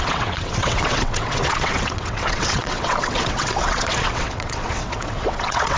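River water splashing and sloshing in quick, irregular splashes.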